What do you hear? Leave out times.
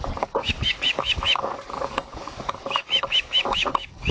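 Ospreys calling: three runs of quick, repeated high whistled notes, about five or six notes in each run.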